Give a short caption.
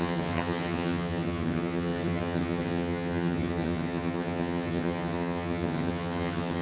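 Ocean surf breaking, mixed with wind rumbling on the microphone: a steady, unbroken noise.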